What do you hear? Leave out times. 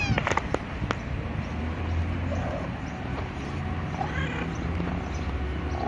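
Cats meowing.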